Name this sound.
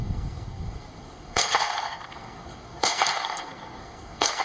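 rifle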